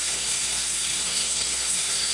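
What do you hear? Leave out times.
Surface grinder wheel being dressed.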